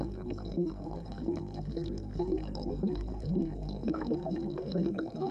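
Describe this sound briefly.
Aquarium water bubbling and gurgling as picked up by a camera under water in the tank: a rapid, irregular run of small bubble pops.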